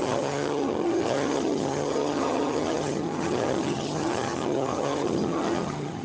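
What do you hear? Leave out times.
Chevrolet mud truck's LS V8 running flat out through a mud hole, its pitch sweeping up and down again and again as the spinning tyres bite and slip in the mud.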